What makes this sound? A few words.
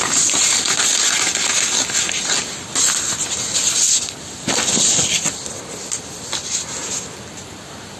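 paper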